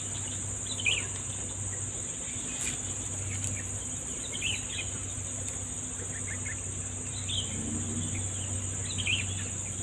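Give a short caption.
Steady high-pitched insect chorus, crickets or cicadas, with faint scattered short bird chirps.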